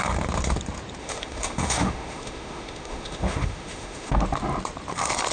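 Clear plastic shrink-wrap being pulled off a phone box by hand: several short crinkling rustles, with a sharp knock of the box against the table about four seconds in and a denser crinkle near the end.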